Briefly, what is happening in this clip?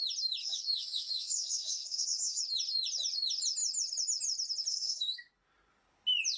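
Ceramic water bird whistle blown with water inside, giving a rapid, high warbling trill like birdsong.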